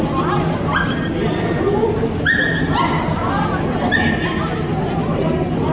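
A corgi barking in short, high-pitched yips, about five of them with the loudest about halfway through, while it runs an agility course. Steady chatter echoes in the large hall behind it.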